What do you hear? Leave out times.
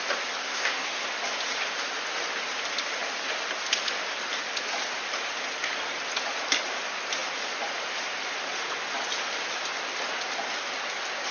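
Heavy rain falling steadily and splashing onto wet ground: an even hiss of many drops, with a few sharper single drop hits standing out now and then.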